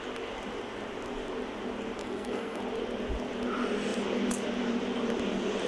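Steady motor hum over an even background noise, slowly growing a little louder.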